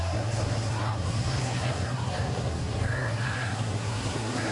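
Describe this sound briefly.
Downtown street traffic: a large vehicle's engine running low and steady, with people's voices among the passing crowd.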